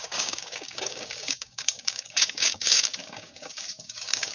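Small plastic toy pieces and packaging being handled: irregular light clicks, taps and crinkling as tiny doll accessories are fitted and fiddled with.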